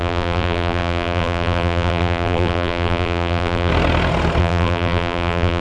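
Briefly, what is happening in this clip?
Belarus 1025 tractor's turbocharged four-cylinder diesel engine running steadily under load while pulling a tillage implement through the soil, a deep unbroken drone.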